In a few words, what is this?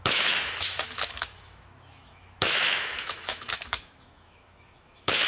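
rifle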